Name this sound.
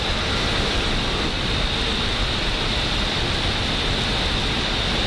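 wind noise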